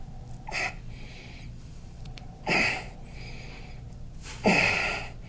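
Three breathy gasps from a person, about two seconds apart, over a low steady hum.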